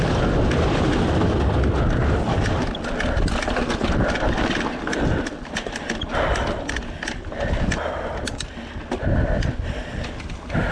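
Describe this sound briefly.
Mountain bike ridden fast over a dirt trail, heard from a handlebar-mounted camera: tyres rolling and the bike rattling over bumps, with wind on the microphone.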